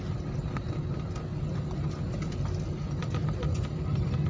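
Steady low rumble heard inside an airliner cabin as the plane rolls along the ground after landing, from the engines and the wheels on the tarmac, with a few faint clicks and rattles.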